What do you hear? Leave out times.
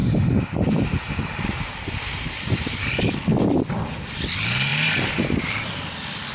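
Small propeller plane flying low, heard through a handheld microphone thick with wind buffeting and handling thumps.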